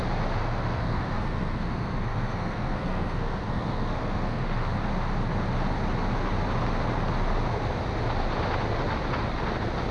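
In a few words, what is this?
wind noise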